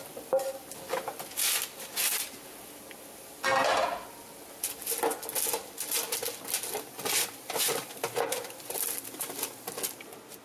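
Wooden spoon scraping sticky caramelized pecans out of a nonstick skillet and spreading them over a parchment-lined baking sheet: irregular scrapes and knocks of spoon, nuts and metal pan, one louder about three and a half seconds in.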